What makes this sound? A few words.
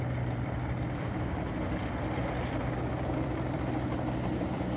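combine harvester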